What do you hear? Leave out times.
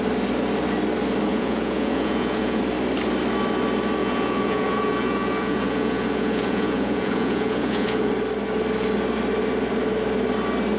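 Kubota L3301 tractor's three-cylinder diesel engine running steadily under work.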